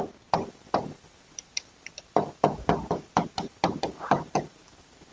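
Writing on a board: an irregular run of light taps and strokes, few at first and coming thick and fast through the second half.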